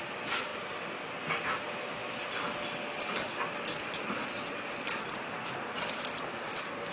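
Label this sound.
dog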